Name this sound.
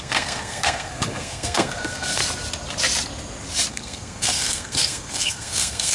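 rooster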